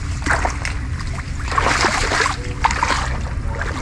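Water splashing and sloshing in short bursts, about half a second in and again around two and three seconds in, over a steady low rumble.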